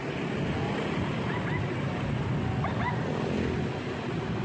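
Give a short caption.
Motorcycle riding through town traffic: steady engine and road noise.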